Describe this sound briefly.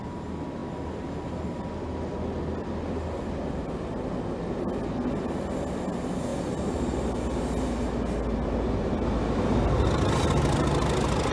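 A locomotive-hauled test train running past: the coaches rumble steadily over the track.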